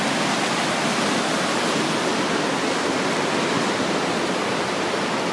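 Steady, even rush of ocean surf and coastal wind, with no distinct events.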